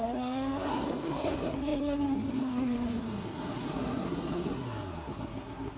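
Sport motorcycle engine pulling up through the revs, holding, then winding down steadily as the bike slows, picking up again near the end. Wind rushes over the helmet microphone throughout.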